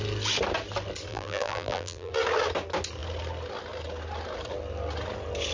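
Two Beyblade Burst tops, Cyclone Ragnaruk and Ultimate Valkyrie, spinning in a plastic stadium: a steady low whir with sharp plastic clacks as they collide and scrape. There is a quick run of clashes about two and a half seconds in and another knock near the end.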